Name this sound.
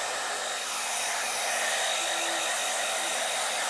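hair dryer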